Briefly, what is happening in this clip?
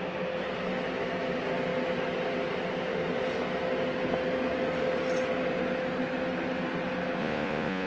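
MIG 350 NGKR inverter welding machine running with a steady hum.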